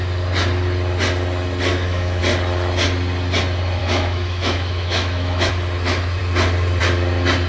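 Small steam tank engine working steadily, its exhaust chuffing about twice a second over a steady low hum.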